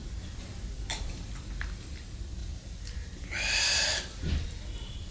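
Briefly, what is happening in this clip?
A few small clicks and smacks of eating by hand from a steel plate.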